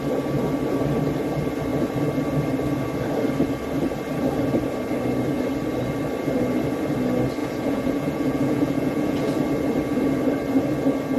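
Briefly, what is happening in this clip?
Flashforge Adventurer 5M Pro 3D printer running, its stepper motors and fans whirring as the print head lays down a first layer. The sound is a steady mechanical whir with a few thin, constant whining tones over it.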